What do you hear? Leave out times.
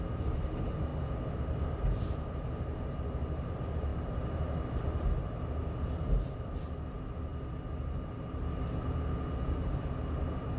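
Volvo B7TL double-decker bus's diesel engine and running gear heard from the upper deck at a steady pace: a constant low rumble with a steady high whine over it, typical of the engine's cooling fan, and a few interior knocks and rattles.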